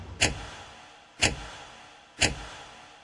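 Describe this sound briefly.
Steady low road rumble of a car being driven, heard from inside the cabin.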